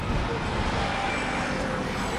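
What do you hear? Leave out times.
Busy city street traffic: cars and buses passing with a steady rumble of engines and tyres, with slow rises and falls in engine pitch as vehicles pull away.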